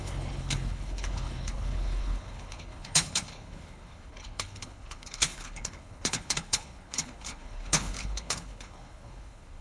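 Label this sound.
lock and keys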